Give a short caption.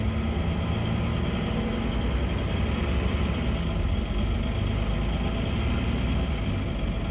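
Cabin noise of a MAN NG313 articulated city bus with its MAN D2866 diesel and Voith automatic gearbox.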